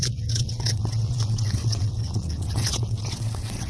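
A cat chewing something crunchy close to the microphone: a run of irregular crunches and crackles over a steady low hum.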